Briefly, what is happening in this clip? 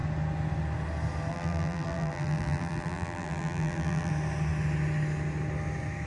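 Electric commuter train running past.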